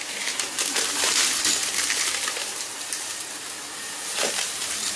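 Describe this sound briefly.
Shark upright vacuum running on a shag rug, with small bits of debris rattling and crunching as they are sucked up the nozzle, louder in several bursts.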